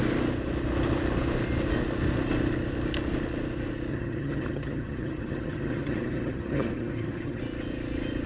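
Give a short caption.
Yamaha XT225's single-cylinder engine running at a steady cruise, with the tyres crunching over loose gravel and small stones ticking.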